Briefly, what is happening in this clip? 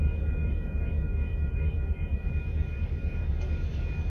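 Distant CN diesel freight locomotive running with a steady low rumble and a thin high whine over it.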